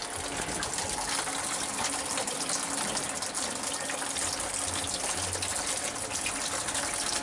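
Water from a camper van's freshwater tank pouring out of the opened drain valve and splashing steadily into a tub set underneath, as the tank is emptied for winter.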